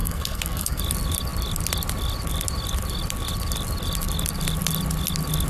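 Wood campfire crackling with sharp, irregular pops over a low rumble, while crickets chirp in a steady, evenly spaced pulse.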